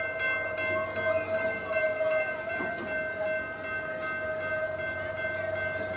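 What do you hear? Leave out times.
Small park passenger train's open coaches rolling slowly past on steel wheels, with mid-pitched tones that come and go over a steady low hum.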